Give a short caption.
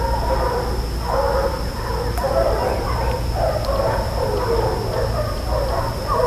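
A pack of hunting dogs baying and howling as they follow the scent of a wild boar: many wavering, overlapping calls that go on with hardly a break.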